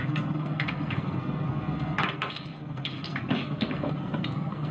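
A metal spoon clinking and scraping against a stainless steel bowl as banana pieces are turned in thick batter, with about half a dozen separate clinks. A steady sizzle of a battered banana piece frying in hot oil runs underneath.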